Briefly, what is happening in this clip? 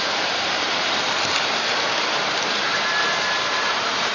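Märklin HO-scale model train running along its track: a steady rolling rush.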